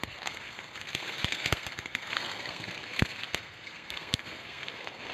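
Dry twigs, vines and leaves crackling and snapping underfoot and against the body as someone pushes through thick undergrowth, in irregular clicks, with one sharper crack about three seconds in.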